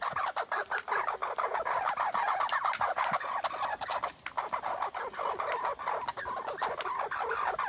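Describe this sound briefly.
American red squirrel chattering: a long, fast rattling call that runs on with short breaks, with a few sharp clicks over it.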